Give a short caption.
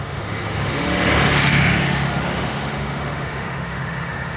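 A road vehicle passing close by.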